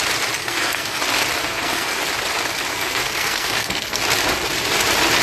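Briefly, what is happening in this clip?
Heavy rain falling on the fabric of a tent, heard from inside: a steady, dense patter.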